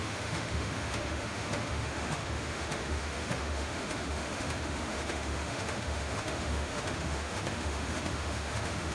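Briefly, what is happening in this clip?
ZD-F450 square-bottom paper bag machine running: a steady, dense mechanical clatter from its rollers and bag-folding mechanism over a low hum.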